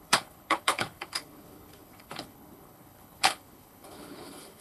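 Keys clicking on an Amiga 500 keyboard: a quick run of about six presses, then two more single presses.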